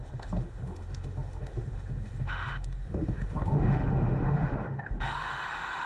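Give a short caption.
Scuba diver breathing through a regulator underwater.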